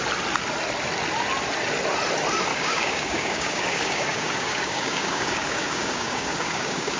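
Shallow stream water rushing steadily over rocks.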